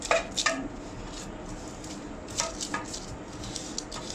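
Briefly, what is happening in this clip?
Silicone pastry brush spreading oil over baking paper in a metal baking tin: soft brushing.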